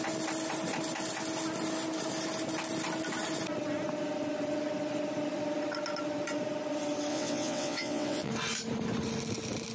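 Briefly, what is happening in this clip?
Metalworking sounds: sharp, ringing metallic clinks and taps as steel rings are handled and fitted into a welded steel base, over a steady hum whose pitch shifts a few times.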